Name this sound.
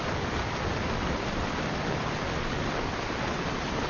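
rain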